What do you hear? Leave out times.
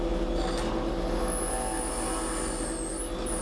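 Drill press running at speed as a multi-purpose drill bit, lubricated with oil, bores through a hardened steel file.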